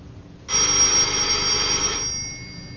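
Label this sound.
telephone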